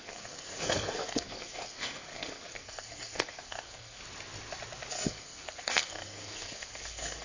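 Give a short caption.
Two lop-eared rabbits crunching a snack from a ceramic bowl: quick, fine chewing, with scattered sharper clicks and rustles from the food and bowl.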